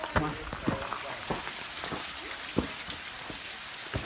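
Steady hiss of water running down a small rocky waterfall and creek, with a few sharp knocks of footsteps on stones.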